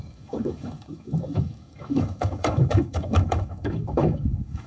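Water slapping against the hull of a small open boat, with a quick run of sharp clicks and knocks about halfway through as utensils are handled on board.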